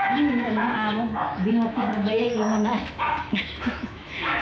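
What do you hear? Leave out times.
A dog barking, mixed with people talking.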